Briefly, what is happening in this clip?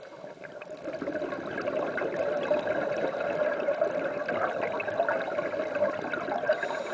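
Underwater sound of a scuba diver's regulator: gurgling exhaust bubbles that swell and fade in two long waves, with quieter stretches and a brief higher hiss between them.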